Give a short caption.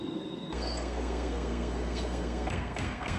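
Gas forge burner running steadily.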